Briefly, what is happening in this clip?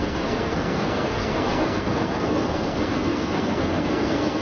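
A BNSF diesel locomotive passes close by.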